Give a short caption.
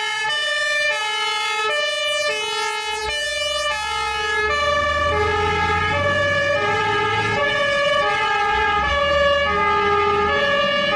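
German fire engine's compressed-air two-tone horn (Martinhorn) sounding its alternating high-low signal.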